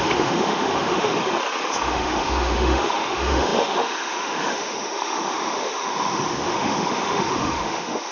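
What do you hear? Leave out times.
Motorcycle engine running at low speed on a rough off-road track.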